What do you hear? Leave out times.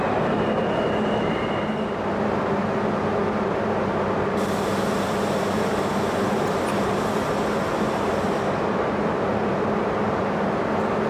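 A subway train stands at the platform with a steady hum from its equipment.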